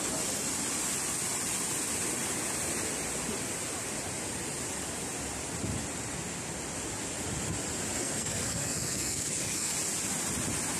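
Rushing floodwater on a street, with cars driving through it, their tyres sloshing and throwing up spray: a steady rushing noise that swells in the last few seconds as a car ploughs through close by.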